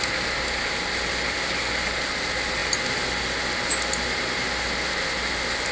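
Steady background hiss with no speech, with two faint clicks about two and a half and three and a half seconds in.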